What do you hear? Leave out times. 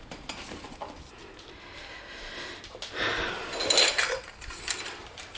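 Aluminium frame tubes of a folding kayak knocking and clinking together as they are handled.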